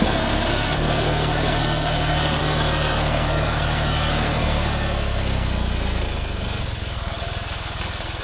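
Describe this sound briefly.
A John Deere 5310 tractor's three-cylinder diesel engine running under load as it works through loose river sand.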